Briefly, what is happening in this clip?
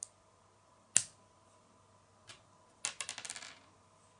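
Small plastic Lego pieces clicking and clattering against each other and a wooden tabletop as they are picked from a loose pile and fitted together.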